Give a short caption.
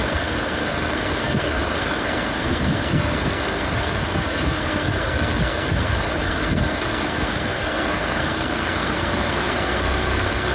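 Car engines idling at a level crossing over a steady background hum.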